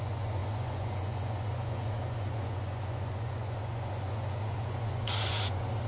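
Steady drone of a single-engine Maule light aircraft's engine and propeller heard from inside the cabin in level cruise, a constant low hum under an even rush of noise. A short higher-pitched sound comes in about five seconds in.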